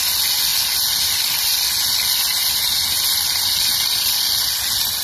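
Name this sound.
frying steak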